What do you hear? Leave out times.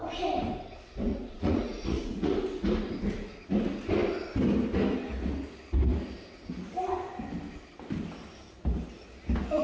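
Footsteps climbing carpeted stairs and walking through rooms.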